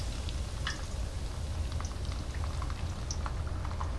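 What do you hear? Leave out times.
Cornmeal-coated fish pieces deep-frying in a saucepan of hot oil: a steady sizzle with frequent small crackles and pops, starting as the first pieces go in, over a steady low hum.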